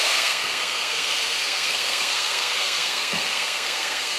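Tomato purée sizzling in hot oil and spices in a frying pan: a steady, loud sizzle, a little stronger in the first half second.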